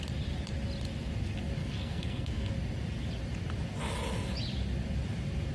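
Kittens crunching dry cat food: a few faint, crisp clicks over a steady low outdoor rumble, with a brief rustle about three and a half seconds in.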